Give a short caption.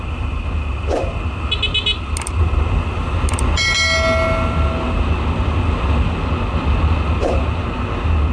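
Wind rumbling on the microphone of a camera riding on a Honda CRF150L dirt bike, with the bike's single-cylinder four-stroke engine running underneath.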